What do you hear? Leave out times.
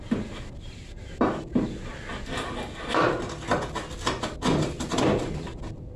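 Steel steering parts being handled and fitted on a mower frame: irregular metal clanks, clinks and knocks, with a few louder, longer scrapes spread through.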